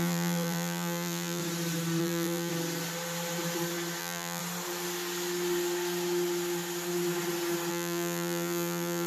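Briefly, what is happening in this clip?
Milwaukee random orbital sander running steadily with an 80-grit disc against a wooden stool top, stripping off the old worn clear coat.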